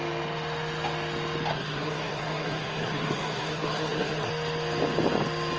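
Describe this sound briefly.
Caterpillar 289D compact track loader's diesel engine running steadily under load while it pushes into a pile of pit run gravel and dirt. A hydraulic whine comes and goes over the engine, with scattered knocks and scrapes from the bucket and tracks on rock.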